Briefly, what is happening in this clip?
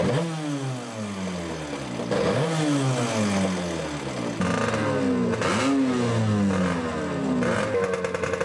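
Racing hydroplane's engine running on the pontoon and revved again and again.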